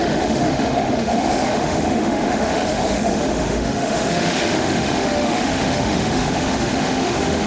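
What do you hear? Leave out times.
A film soundtrack's rushing-water effect for torrential rain and flooding waterfalls, played through theater speakers.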